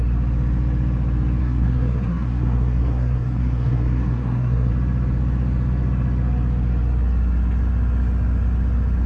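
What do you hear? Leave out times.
Zetor tractor's diesel engine running steadily, heard from inside the cab, with a deep, even drone and only slight changes in pitch.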